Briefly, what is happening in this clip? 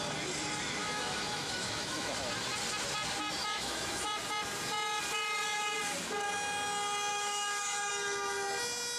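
Car horns of a wedding convoy honking in celebration: several horns hold long overlapping blasts at different pitches.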